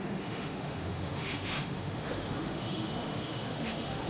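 Steady high-pitched insect chorus, like crickets, running without a break under faint background noise.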